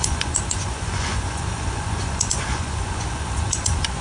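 Computer mouse buttons clicking: five quick pairs of clicks spread over a few seconds, faint over a low room hum.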